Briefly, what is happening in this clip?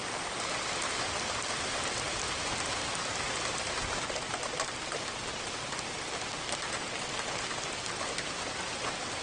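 Steady rain falling, an added rain sound track.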